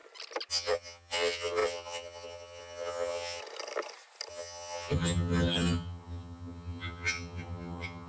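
Metal clinking and scraping as the compressor housing of a turbocharger with a burst compressor wheel is worked loose and lifted off, with a loud clunk about five and a half seconds in and scattered clicks after it.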